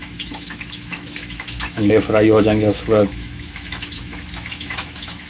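Eggs frying in hot oil: a steady sizzling hiss with scattered small pops. A man speaks briefly in the middle.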